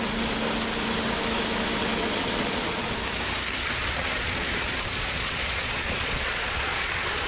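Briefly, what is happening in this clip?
A series of sharp clicks and knocks.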